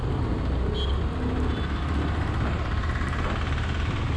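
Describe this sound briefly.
Steady wind rumble on the microphone and a running motorcycle engine while riding through city traffic.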